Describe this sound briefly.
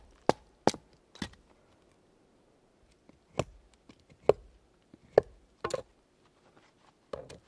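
Varusteleka Skrama bush knife chopping and splitting sticks of kindling against a wooden block. It makes sharp wooden knocks in irregular runs of a few quick strikes, with short pauses between the runs.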